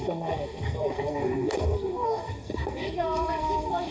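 A single sharp crack of a bat hitting a slowpitch softball, about halfway through, over voices talking in the background.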